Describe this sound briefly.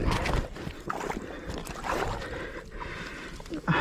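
Water splashing and scattered knocks as a carp shot with a bowfishing slingshot is pulled in.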